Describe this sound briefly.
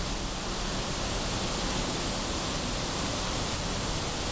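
Sunflower seed de-hulling machinery running.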